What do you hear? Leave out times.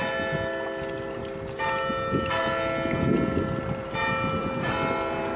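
Church bells ringing from a clock-tower steeple.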